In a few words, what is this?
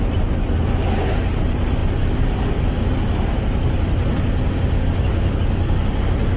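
car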